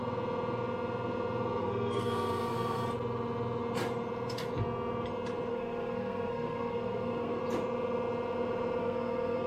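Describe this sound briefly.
Diacro 17-ton dual-pump hydraulic press brake running, its electric motor and hydraulic pump giving a steady hum. Occasional sharp metal clicks and knocks come as the steel strip is set against the dies.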